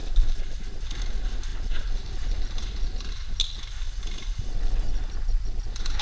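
Scattered faint clicks and knocks of an airsoft game. Near the end comes one loud, sharp, short burst close to the microphone, as the player's airsoft rifle fires while aimed out of a window.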